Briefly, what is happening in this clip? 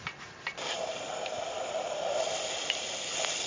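Brass wire brush scrubbing a cast-iron Ford 5.0 HO V8 engine block, in many quick, uneven scratching strokes.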